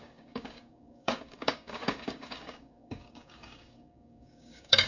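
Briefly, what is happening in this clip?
Popped popcorn rustling and rattling as it is shaken and poured in paper popcorn boxes.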